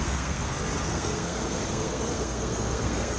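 Steady road traffic, cars and trucks running past close by, with a deep rumble under it.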